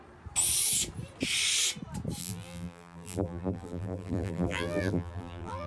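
Two hissing strokes of a hand balloon pump blow up a long latex twisting balloon. The balloon then squeaks and rubs as it is twisted into shape.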